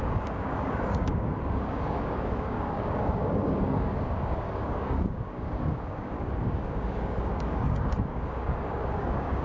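Twin-engine jet airliner climbing overhead: a steady rumble of its engines, with a short dip about five seconds in.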